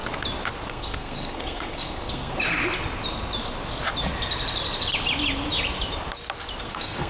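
Small songbirds singing, many short high chirps and trills overlapping, with a few sharp clicks scattered through; the sound cuts off suddenly just before the end.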